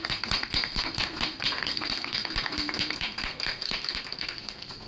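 A small group of people clapping, about four to five claps a second, thickening in the middle and stopping shortly before the end.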